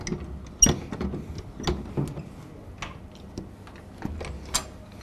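Scattered metallic clicks and clunks of a cranking handle working the racking mechanism of a high-voltage vacuum circuit breaker cabinet as the breaker is racked out. The sharpest clicks come about half a second in and near the end.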